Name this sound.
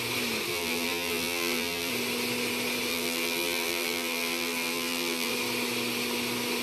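blender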